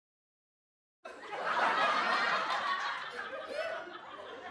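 Silence, then about a second in, laughter starts abruptly. It is loudest just after it begins and eases off toward the end.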